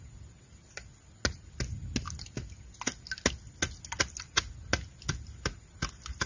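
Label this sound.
sickle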